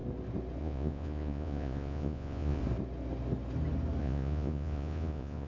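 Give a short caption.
A vehicle engine running at road speed, with wind buffeting the microphone.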